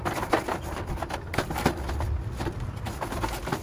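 Irregular clicks, knocks and scrapes of a utensil working on the metal grate of a hot gas grill, over a steady low rumble.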